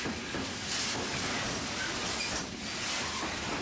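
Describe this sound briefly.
Freight train of container flat wagons rolling past close by: a steady rumble of steel wheels on the rails, broken by irregular clacks as the wheelsets run over rail joints.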